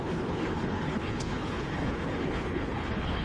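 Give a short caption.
Small engine of tree-work machinery running steadily at high revs.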